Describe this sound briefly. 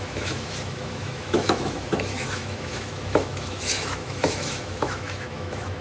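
Wooden spatula stirring a thick cheese sauce in a frying pan, with irregular scrapes and knocks against the pan as shredded cheese is worked in.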